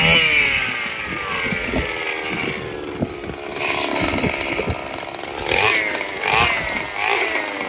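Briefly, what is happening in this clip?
Gas-powered ice auger engine revving up and running at a steady high speed while drilling into lake ice.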